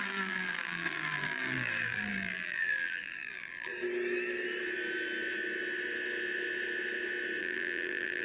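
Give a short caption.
Blendtec Designer 625 blender base running empty with no jar.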